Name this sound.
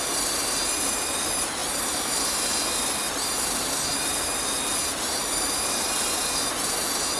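servo motor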